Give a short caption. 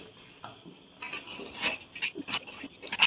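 Metal spoons scraping and scooping through soft watermelon flesh, with wet chewing and slurping, in quick irregular bursts.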